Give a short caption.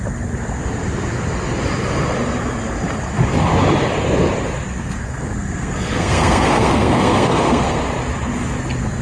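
Surf washing onto the shore in slow repeating swells, with wind on the microphone.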